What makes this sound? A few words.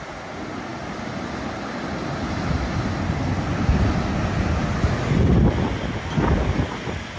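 ocean waves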